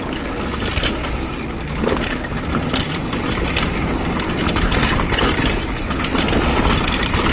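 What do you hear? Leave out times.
Downhill mountain bike rolling over a dirt trail.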